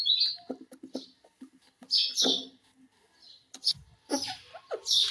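Indian ringneck parrot chattering in short chirps and clicks with brief pauses, breaking into a wavering pitched call near the end.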